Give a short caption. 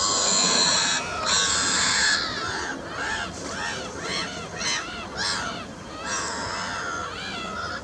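Birds calling: a dense, continuous run of short harsh calls, many of them sliding down in pitch.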